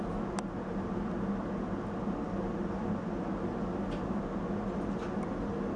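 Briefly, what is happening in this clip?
A Rotem Silverliner V electric commuter rail car standing at a station with its onboard equipment humming steadily.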